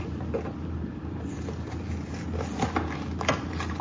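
A cardboard cake-mix box torn open by hand: scattered rustles, crinkles and small tearing clicks, over a low steady hum.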